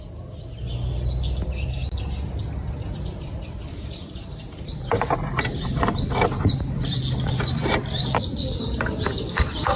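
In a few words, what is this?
television cabinet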